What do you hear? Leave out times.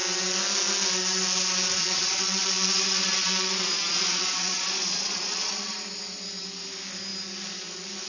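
DJI F550 hexacopter's six motors and propellers buzzing in flight, with a thin steady high whine above them. It grows steadily louder as the drone comes closer.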